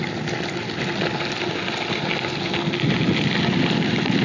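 Mountain bike tyres rolling over a dirt trail: a faint crackling hiss with small scattered clicks and rattles.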